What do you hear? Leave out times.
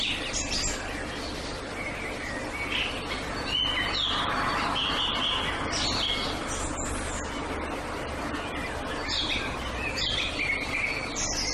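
Several birds chirping and singing in short, repeated high phrases over a steady background hiss.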